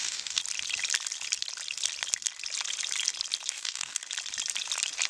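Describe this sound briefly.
Belyashi, meat-filled dough pies, frying in a pan of hot oil: dense, steady sizzling and crackling with a few sharper pops. The sizzling jumps up as the first raw pie goes into the oil.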